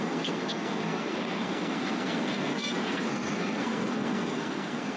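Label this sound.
seagull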